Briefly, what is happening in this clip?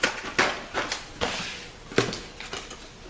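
A Tassimo T-disc cardboard box being handled.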